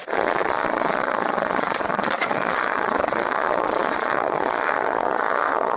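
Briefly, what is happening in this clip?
Skateboard wheels rolling over hard pavement, a loud steady rumble with scattered sharp clacks of the board.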